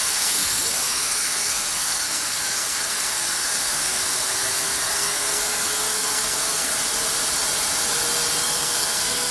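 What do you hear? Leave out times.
General Electric F110-GE-100 turbofan starting up on a test stand.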